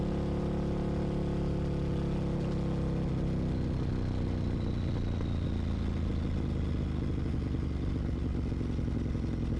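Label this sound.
motorcycle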